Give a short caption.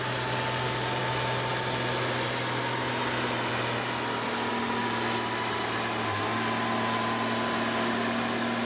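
John Deere 9520T track tractor's diesel engine running under steady load, pulling a sled down the track. It holds a constant drone, with a fainter high whine slowly rising in pitch.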